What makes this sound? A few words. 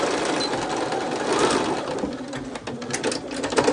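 sewing machine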